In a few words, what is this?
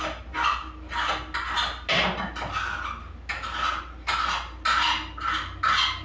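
dishwashing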